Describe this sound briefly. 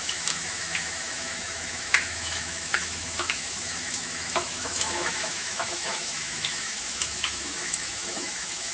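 Semolina balls deep-frying in hot oil in a non-stick frying pan: a steady sizzle with scattered light clicks and scrapes of a spatula against the pan as the balls are lifted out.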